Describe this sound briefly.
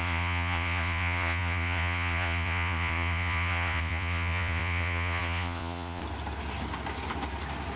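IHC 956 tractor's six-cylinder diesel running steadily under load, heard from the cab, with a steady mechanical whine over the engine's low hum.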